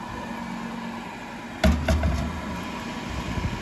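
Emeril Lagasse Power Air Fryer 360 XL running, its convection fan making a steady hum, with a thump and a brief low rumble about one and a half seconds in.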